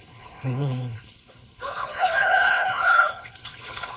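Rooster crowing once, a drawn-out call in several parts starting about two seconds in and lasting about a second and a half.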